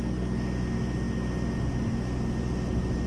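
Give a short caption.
An engine running steadily at a constant speed, an even low drone.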